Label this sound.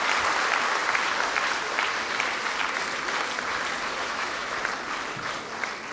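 applause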